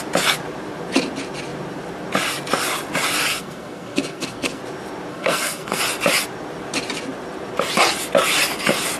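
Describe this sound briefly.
Short, irregular scratchy strokes and light taps of a brush working over the paper cone of a 32 cm Audax loudspeaker.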